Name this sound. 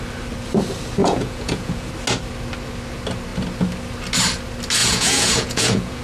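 electric screwdriver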